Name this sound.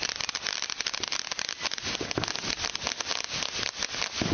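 fireworks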